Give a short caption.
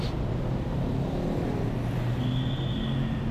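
City road traffic: motor engines rumbling.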